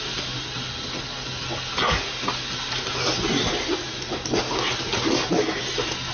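Noodles being slurped into the mouth and chewed, with wet smacking eating noises. A sharp slurp comes about two seconds in, then a longer drawn-in slurp and a run of wet smacks.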